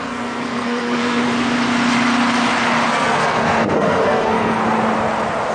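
A motor vehicle passing nearby: its engine hum and tyre noise swell and then fade, the hum dropping slightly in pitch as it goes by. A single thump about three and a half seconds in.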